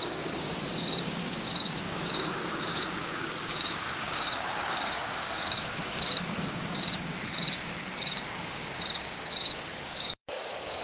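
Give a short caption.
Looped forest ambience.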